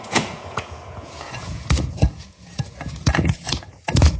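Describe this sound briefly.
Handling noise at a lectern: a run of irregular knocks and thumps, picked up by the microphone as equipment is set up.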